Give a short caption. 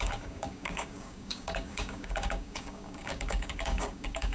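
Typing on a computer keyboard: irregular runs of keystroke clicks, over a steady low hum.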